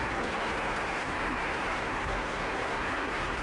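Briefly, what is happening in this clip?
Large concert-hall audience applauding steadily, with a few short low thumps now and then.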